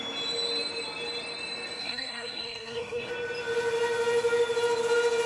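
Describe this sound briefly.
Amtrak Superliner passenger cars rolling slowly past with a steady, high-pitched squeal from wheels and brakes as the train slows for its station stop.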